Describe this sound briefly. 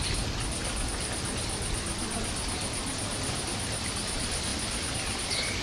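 Steady background ambience.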